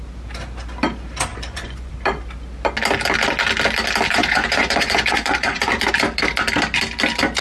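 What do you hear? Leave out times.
Ice cubes clinking against a glass as a powdered kombucha drink is mixed.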